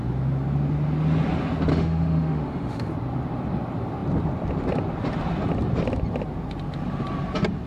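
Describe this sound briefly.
2002 GMC Envoy driving slowly, with steady tyre and road noise and the engine note coming up and falling back several times.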